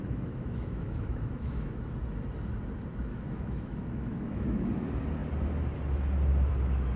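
Steady low rumble of distant vehicle noise, with a deeper low rumble swelling about five and a half seconds in.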